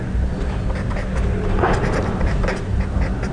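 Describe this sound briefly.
Pen writing on paper: faint, short scratching strokes as letters are written out.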